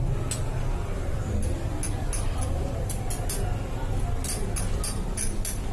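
Light, sharp clicks at an uneven pace, about a dozen in all in two clusters, from fingers and fingernails tapping a stone countertop while pinching and crimping the edge of a folded dough pastry.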